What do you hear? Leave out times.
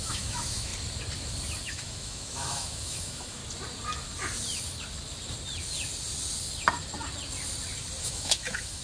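Kitchen prep: scattered clinks and knocks of eggs and dishes being handled.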